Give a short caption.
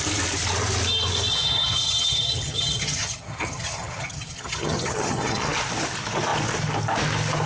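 Water running from a hose and splashing steadily into plastic basins and a pot on a concrete floor.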